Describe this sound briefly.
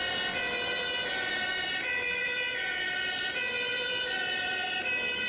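A radio-controlled model fire engine's sound module plays a European two-tone siren, switching back and forth between a low and a high note. Before it.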